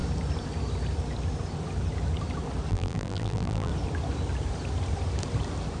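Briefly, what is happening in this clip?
Narrowboat under way on a canal, heard from the bow: a steady low rumble with water washing and splashing along the hull.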